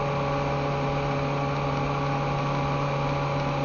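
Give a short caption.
Steady, loud machine drone from running industrial machinery: a strong low hum with several fixed higher tones above it, unchanging throughout.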